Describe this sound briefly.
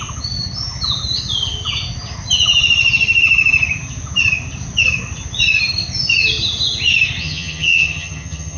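Several birds calling.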